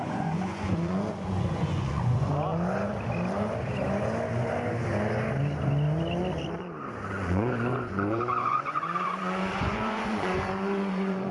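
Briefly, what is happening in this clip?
Rally cars' engines revving hard, the pitch sweeping up and falling back again and again as the cars slide through the cones, with tyres hissing and splashing over a wet, slushy surface.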